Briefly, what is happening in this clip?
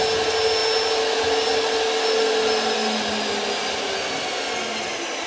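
Rothenberger electric pipe threading machine switched on and running steadily while threading a pipe. Its motor whine rises slightly.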